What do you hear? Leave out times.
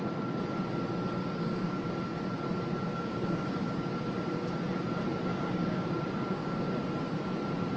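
Steady cabin noise of a Boeing 777-200ER on final approach: a constant rush of engine and airflow, with a thin, steady high whine running through it.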